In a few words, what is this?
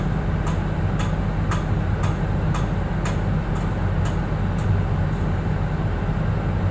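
wire fence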